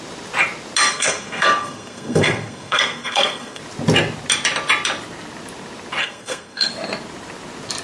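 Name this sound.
wrench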